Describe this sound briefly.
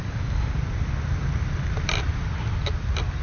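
Wind buffeting the microphone, a steady low rumble.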